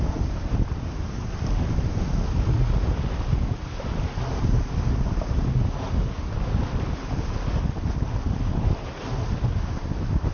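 Wind buffeting the boat-mounted camera's microphone over the rushing hiss of spray and water along the hull of an RS400 dinghy sailing fast downwind under spinnaker. The sound is loud and unbroken, with an uneven low rumble from the gusts.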